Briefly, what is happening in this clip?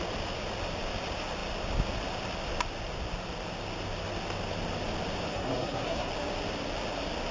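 Steady rushing of flowing water, like a nearby stream, with irregular low rumbles of handling or wind on the microphone.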